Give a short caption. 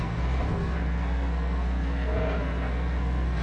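Bobcat T590 compact track loader's 66 hp diesel engine running steadily under load while the machine raises and lowers its bucket and moves on its rubber tracks, with a hydraulic whine that comes and goes and a few clanks.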